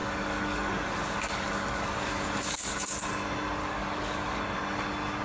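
Steady hum of the DW38CNC hydraulic pipe bending machine running. A few sharp clicks or clinks come about one and a half seconds in and in a short cluster about three seconds in, the loudest of them near the middle.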